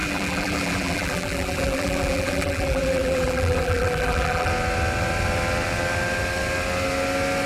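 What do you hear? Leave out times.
IndyCar's Chevrolet 2.2-litre twin-turbo V6 heard from onboard, running at high, nearly steady revs flat out around the oval.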